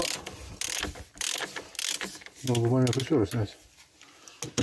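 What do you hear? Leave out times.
Ratchet handle clicking as it turns a cup-type oil filter remover that is screwed onto a stuck oil filter.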